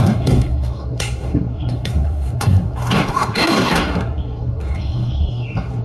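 Hand snips working thin aluminum sheet: a series of sharp, irregular metallic clicks and crunches, bunched most thickly just past the middle.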